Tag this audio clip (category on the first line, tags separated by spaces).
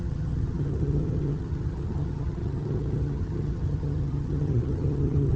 Soundscapes > Nature
field-recording raspberry-pi